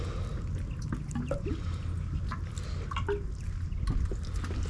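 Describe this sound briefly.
Water lapping and trickling against a small fishing boat, with a low steady hum underneath.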